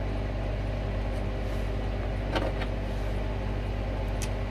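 A steady low mechanical hum, with a few light clicks and taps about halfway through and again near the end, as of small parts and tools being handled.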